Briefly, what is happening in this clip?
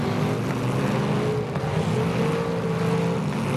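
Several full-size demolition derby cars' engines revving hard at once, their overlapping pitches rising and falling again and again.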